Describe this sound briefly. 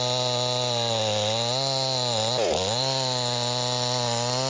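Anbull 52cc two-stroke gas chainsaw running at high revs as it cuts into the base of an ash trunk, the engine sagging briefly under load and picking up again.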